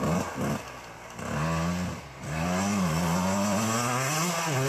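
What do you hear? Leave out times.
Two freshly rebuilt two-stroke dirt bikes, a Yamaha YZ125 and a Kawasaki KX85, revving up and down repeatedly as they ride past.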